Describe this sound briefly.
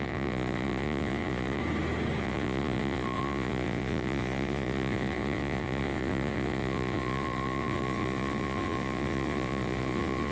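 Light aircraft's engine and propeller heard from inside the cabin, a loud, steady drone in cruise flight.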